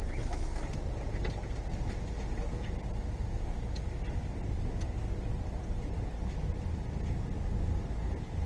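Tipper truck's diesel engine running at low speed, heard from inside the cab as the truck creeps into the loading position; a steady low rumble.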